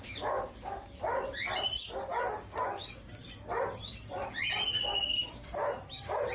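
A dog barking over and over in short, quick barks, with bird whistles mixed in.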